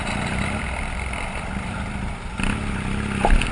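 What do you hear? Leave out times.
BMW F800GS parallel-twin engine pulling up a gravel road, its pitch wavering up and down with the throttle and growing louder.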